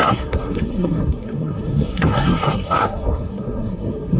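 Water lapping and sloshing against a kayak hull, with wind rumble on the microphone and a few short louder splashes.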